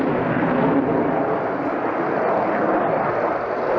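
Jet noise from a Eurofighter Typhoon's twin Eurojet EJ200 turbofan engines as the fighter manoeuvres in its display, a steady rushing noise at an even level.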